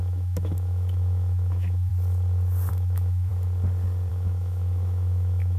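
Steady low hum in the recording, with a few faint clicks.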